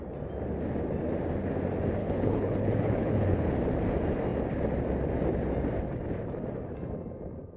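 A loud rushing rumble of a large vehicle passing close by. It builds over the first few seconds, holds, then fades away near the end.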